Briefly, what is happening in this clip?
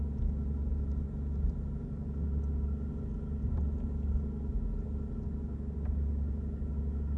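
Steady low rumble of wind buffeting the camera microphone on the open water, with a faint steady hum under it and a few dull knocks.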